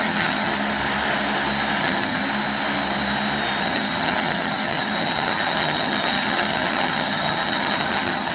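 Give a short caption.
Large multirotor crop-spraying drone with 30-inch (75 cm) propellers hovering close by with a steady droning hum.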